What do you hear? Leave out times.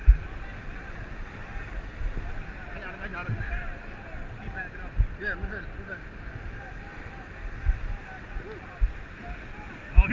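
Steady rush of whitewater rapids with the indistinct chatter of many people nearby, broken by a few sudden loud knocks or shouts.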